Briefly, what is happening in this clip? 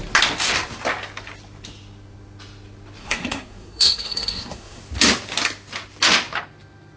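A run of irregular sharp clicks and knocks.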